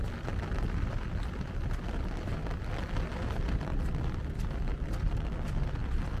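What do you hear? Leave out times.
Rainy city street ambience: a steady hiss of rain and wet street noise over a low rumble, with scattered sharp ticks of drops.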